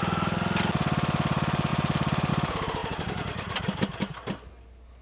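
John Deere lawn tractor's engine running with an even pulsing beat, then slowing with a falling pitch and stopping about four and a half seconds in.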